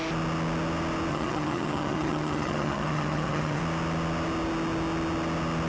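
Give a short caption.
Aerobird Extreme RC plane's electric motor and propeller running loud and steady, heard up close from the onboard camera over rushing air.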